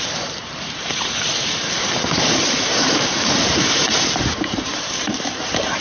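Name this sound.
rustling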